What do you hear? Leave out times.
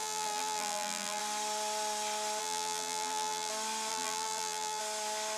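Chainsaw cutting a 2x4 board. A few knocks come first.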